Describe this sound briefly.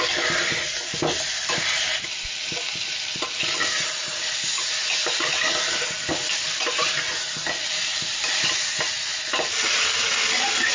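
Pork leg pieces frying in spiced onions in a pressure cooker pot, sizzling steadily, while a metal spatula stirs and turns them, with scattered clicks and scrapes of the spatula against the pot.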